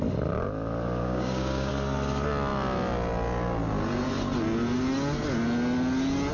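Husqvarna 300 enduro motorcycle pulling away hard from a standing start. The engine note climbs, drops back at each upshift and climbs again several times, settling into a higher steady note near the end.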